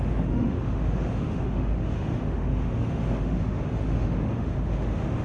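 Wind noise on the microphone over a steady low rumble of boat engines on the water.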